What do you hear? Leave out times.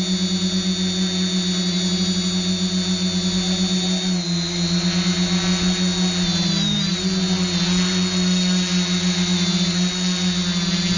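A DJI Zenmuse H3-3D gimbal hums after initialising, a steady tone in several pitches at once, which the owner says it should not make.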